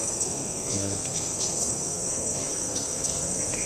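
Steady, high-pitched insect chorus of tropical forest, with a few faint short ticks over it.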